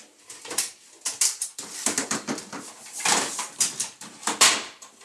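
Irregular knocks, scrapes and rustling as plastic containers and other objects on a table are handled and moved about while someone searches among them, with phone handling noise mixed in.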